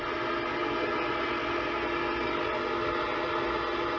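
A steady drone of several held tones sounding together as one chord, over a hiss.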